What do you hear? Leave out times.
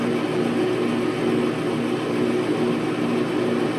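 Atlas metal lathe switched on and running steadily.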